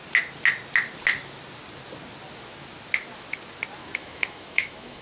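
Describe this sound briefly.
Finger snaps.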